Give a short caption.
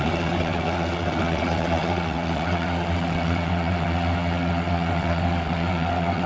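Diesel engine of a self-propelled rice combine harvester running steadily while it cuts and threshes paddy. A constant low engine drone sits under a steady mechanical rush from the working machinery.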